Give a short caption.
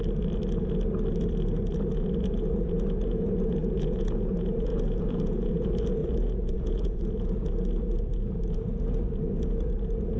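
Wind rushing over the microphone of a camera on a bicycle riding at about 40 km/h, with tyre and road noise from the asphalt. The noise is loud and steady, with many small clicks and rattles running through it.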